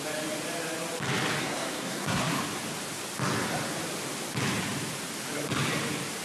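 Basketball bounced on a hardwood gym floor: six slow, single bounces about a second apart, each echoing in the hall.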